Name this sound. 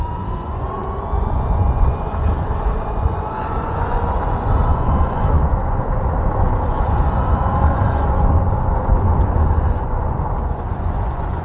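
electric bike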